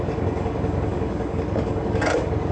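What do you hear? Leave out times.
Sandpaper strip drawn through a guitar's set-neck joint to fit the neck heel to the body pocket.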